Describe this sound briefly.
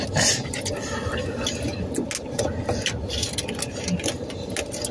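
Aluminium foil burrito wrappers crinkling as they are handled, with scattered small clicks of a fork, over a low steady hum.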